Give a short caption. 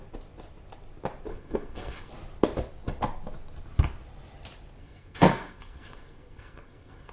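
Hands handling and opening a small box of trading cards: a string of light clicks, taps and rustles.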